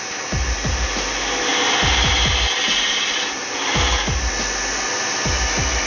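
Wood lathe running while a hand-held turning tool cuts into the end of a spinning ash blank, hollowing a recess: a steady scraping cutting noise that dips and returns as the tool's pressure changes.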